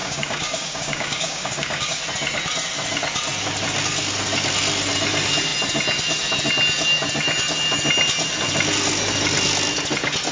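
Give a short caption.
Automatic screw packing machine running: a continuous metallic clatter of screws rattling in the vibratory bowl feeder and feed track.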